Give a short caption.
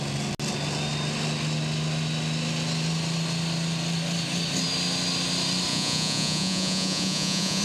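Turbocharged diesel engine of a John Deere super stock pulling tractor running flat out under load on a pull.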